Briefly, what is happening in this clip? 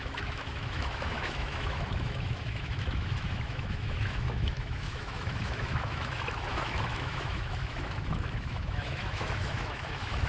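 Water rushing and washing steadily along a sailboat's hull while under way, over a steady low rumble.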